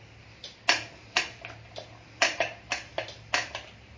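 Hot cooking oil in a kadhai crackling, heated for deep-frying, with about a dozen sharp, irregular pops starting about half a second in.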